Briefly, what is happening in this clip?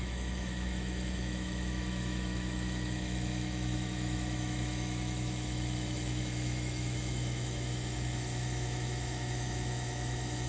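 Diamond-cut wheel lathe machining the face of a spinning alloy wheel, a steady hum and hiss.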